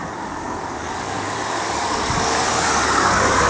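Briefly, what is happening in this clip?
Range Rover Sport's engine idling steadily.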